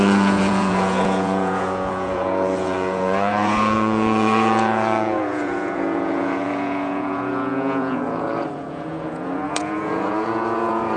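50cc gas engines of large radio-control aerobatic planes, an Aeroworks Extra 260 among them, running overhead, their propeller drone swooping down and back up in pitch several times as the planes manoeuvre and change throttle.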